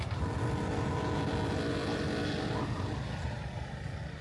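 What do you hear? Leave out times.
A vehicle engine running close by.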